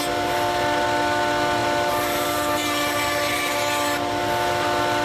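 Electric router with a bearing-guided rabbeting bit running steadily while cutting a rabbet in wood: a constant motor whine under cutting noise that swells and eases a few times as the bit takes the wood.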